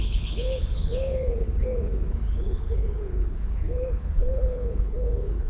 Holt County Park, Edgefield Hill, Holt - Holt County Park
Holt Country Park is set in 100 acres of mixed woodland. Bird noise, distant traffic rumble, aircraft passes overhead.
Recorded with a Zoom H1n with 2 Clippy EM272 mics arranged in spaced AB.
East of England, England, United Kingdom